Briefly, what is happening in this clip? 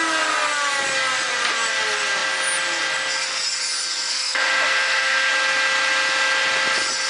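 An electric power tool's motor running with a steady whine.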